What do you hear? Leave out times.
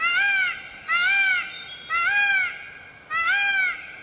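Indian peafowl (peacock) calling.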